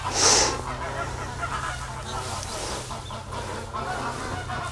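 Geese honking in the distance over a steady low hum, with a short rustle about half a second in.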